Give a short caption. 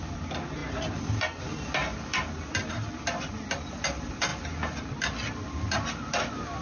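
Metal spatula clanking and scraping on a large flat tawa griddle as chopped tomatoes are chopped and stirred for pav bhaji.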